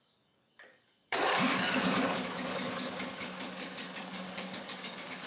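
Briggs & Stratton 20 HP twin-cylinder engine starting suddenly about a second in and running with a rapid, pulsing exhaust beat. It is firing on one cylinder only, because the other cylinder has no pushrods.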